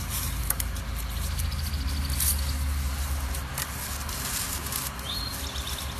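Rope rustling and rubbing against a bamboo pole as it is wrapped and tied into a clove hitch, with a few light clicks. A steady low rumble underlies it, and a bird chirps briefly about four and a half seconds in.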